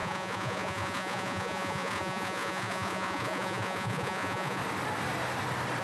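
Steady motor-vehicle noise from the race convoy of motorbikes and cars travelling with the riders on the road, an even rushing noise with no single sound standing out.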